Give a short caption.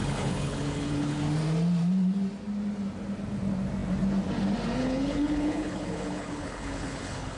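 Lamborghini Aventador's V12 engine running in traffic, its note holding and dipping.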